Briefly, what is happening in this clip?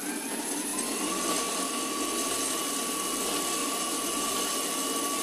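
Extreme Bull K6 electric scooter's motor spun up at full throttle with the wheel free of the ground.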